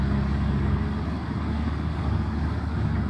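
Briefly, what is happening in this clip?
A Kubota M6040SU tractor's four-cylinder diesel engine runs steadily under load, pulling a rotavator through wet, muddy soil.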